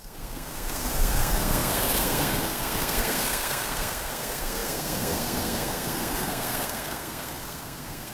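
Wind and sea surf, an even rushing noise with heavy low gusts that swell about a second in and then slowly ease off.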